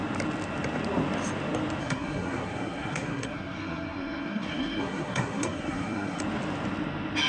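Sparse small metallic clicks and taps of a hand tool working the springs and screws of a scooter's CNC clutch bell, over a steady low hum. A brief pitched sound comes in near the end.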